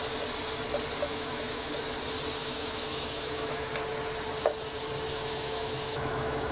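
Shredded young papaya sizzling steadily in a hot wok, over a steady low hum. One short click about four and a half seconds in, and the hiss eases slightly near the end.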